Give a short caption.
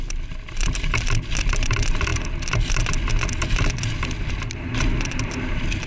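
Mountain bike descending a rough dirt trail at speed: tyres running over dirt and loose stones.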